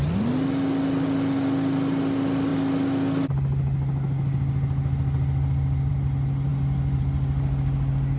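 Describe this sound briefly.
Steady drone of a Robinson R44 helicopter's six-cylinder piston engine and rotors, heard from inside the cabin.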